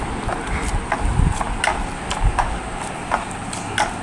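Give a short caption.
A hand kneading and mashing crumbly chhena on a steel plate.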